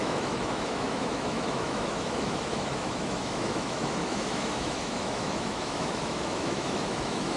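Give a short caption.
Steady rushing noise of Hunua Falls, which is in full flow.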